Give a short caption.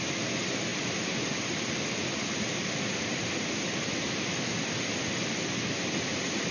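Steady, even rush of a clear stream flowing over rocks below a waterfall.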